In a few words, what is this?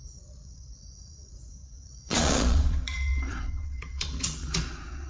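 air rifle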